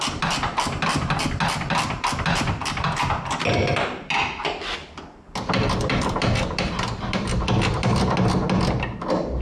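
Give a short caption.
Hand socket ratchet clicking through repeated quick strokes in bursts with short pauses, as bolts on the front suspension at the top of the strut tower are tightened.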